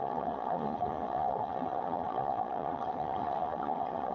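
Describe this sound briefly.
Steady underwater noise of a swimming pool as picked up by a submerged camera: an even, dense crackling rush.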